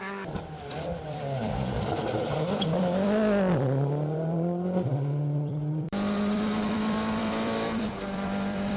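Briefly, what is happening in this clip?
Rally cars driven flat out on a stage, one after another: each engine revs high, its pitch climbing through the gears and dropping at every shift or lift-off.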